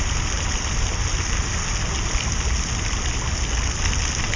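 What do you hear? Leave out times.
Steady outdoor background noise: a low, uneven rumble with a high hiss over it and a few faint clicks.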